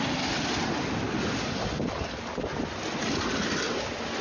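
Wind buffeting a phone microphone over the rumble and road noise of a semi-truck (18-wheeler) driving past close by on a wet street, with a couple of brief knocks around the middle.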